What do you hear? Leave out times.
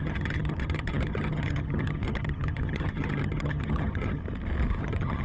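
Rough-riding noise from a bike-mounted camera on a leaf-covered dirt trail: a steady low rumble of wind buffeting the microphone, broken by frequent knocks and rattles as the bike jolts over bumps.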